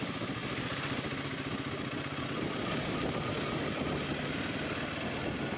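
Royal Enfield Himalayan 450's single-cylinder engine running steadily while the motorcycle is ridden along, under a steady rush of wind and road noise.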